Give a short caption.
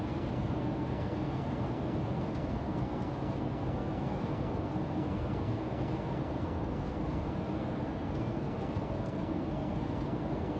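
Steady motorway cruising noise inside the cab of a Fiat Ducato-based motorhome: tyre and road roar with the diesel engine's drone beneath, and a faint steady hum.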